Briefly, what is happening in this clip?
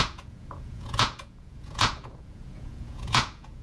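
Kitchen knife chopping carrots on a plastic cutting board.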